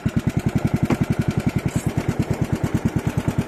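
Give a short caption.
Ride-on lawn mower tractor's small petrol engine, just started.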